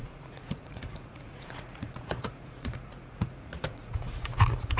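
Computer keyboard keys being typed in short, irregular keystrokes, with a quicker, louder run of keys near the end.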